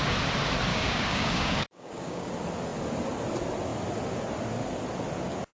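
Waterfall rushing: a steady roar of falling water that cuts out abruptly about two seconds in and comes back quieter and duller, then drops out again briefly near the end.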